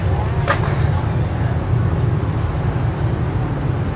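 Outdoor background noise: a steady low rumble, with a faint high chirp repeating about once a second and a single click about half a second in.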